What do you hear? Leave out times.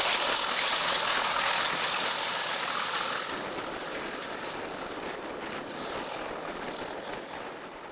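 Two Class 31 diesel locomotives, with English Electric V12 engines, working a train past at close range.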